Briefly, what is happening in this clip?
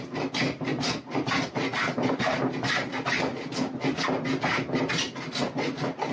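Hand plane shaving a cherry board to flatten its high spots.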